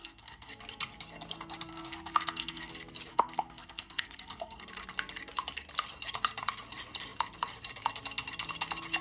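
Coil whisk beating eggs in a ceramic bowl: a fast run of clinking and scraping as the wire strikes the sides, stopping just before the end.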